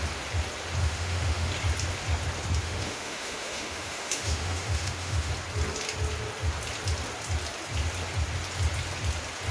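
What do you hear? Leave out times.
Steady rain falling on garden plants and wet concrete, with a few louder drips and a low rumble underneath that comes and goes.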